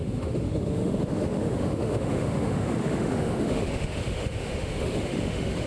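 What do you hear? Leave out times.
Wind buffeting a pole-mounted GoPro's microphone in tandem paraglider flight.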